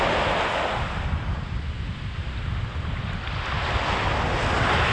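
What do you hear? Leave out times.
Small ocean waves breaking and washing up a sandy beach right at the microphone.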